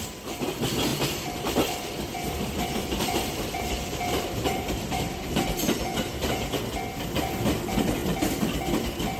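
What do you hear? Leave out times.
Container freight train rolling past, its wagon wheels clacking rhythmically over the rail joints.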